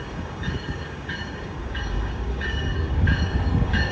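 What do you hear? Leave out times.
Metra Electric bilevel electric multiple-unit train arriving at a station platform.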